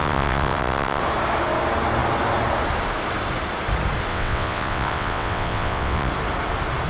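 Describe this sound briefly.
Volkswagen Polo Blue GT's 1.4-litre TSI four-cylinder idling steadily with the car standing still, under a steady hiss.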